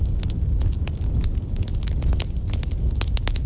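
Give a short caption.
Wood fire crackling, with many quick, irregular pops over a low, steady rumble of the flames.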